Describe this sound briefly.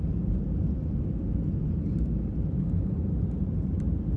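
Inside the cabin of an Airbus A320 on its takeoff roll: the CFM56 jet engines at takeoff thrust and the deep rumble of the wheels on the runway, loud and steady.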